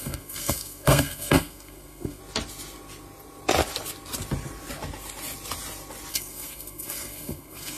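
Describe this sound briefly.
Scattered knocks and taps of gloved hands and a spoon on a plastic cutting board and plastic food tub during spring-roll prep.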